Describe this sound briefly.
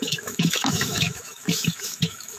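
A hand rummaging through a heap of small wet fish in a basin: irregular wet splashes, slaps and clicks.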